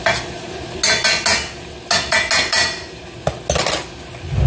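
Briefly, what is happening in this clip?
A metal spoon clinking and scraping against the inside of a stainless steel saucepan while sauce is stirred, in a dozen or so sharp clinks in small clusters.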